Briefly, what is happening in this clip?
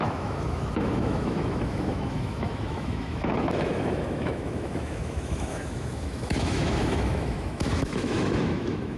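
Fireworks going off around the neighbourhood: about nine sharp bangs at uneven intervals over a continuous low rumble.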